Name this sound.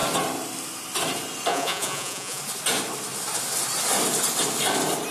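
dump truck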